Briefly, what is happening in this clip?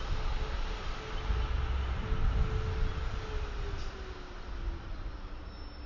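A South Western Railway electric multiple unit arriving and slowing into the station: the rumble of wheels on the rails.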